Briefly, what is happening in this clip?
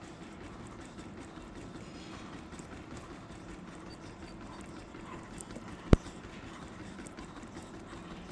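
A treadmill running steadily under a runner.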